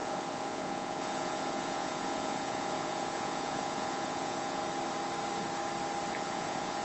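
Steady low room tone: an even hiss with a faint constant hum, and a single tiny click near the end.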